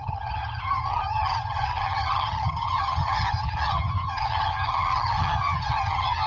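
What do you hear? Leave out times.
A large flock of geese honking in flight, many overlapping calls without a break.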